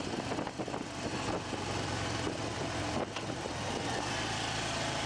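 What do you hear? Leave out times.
2008 Harley-Davidson Fat Bob's V-twin engine running steadily at cruising speed, its note drifting a little as the speed changes, with wind rushing over the microphone.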